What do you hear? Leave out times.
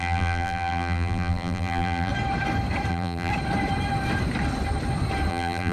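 Narrow-gauge steam locomotive hauling small passenger coaches along a quarry line: a steady low rumble of the running train, with a high ringing tone that breaks off and returns several times.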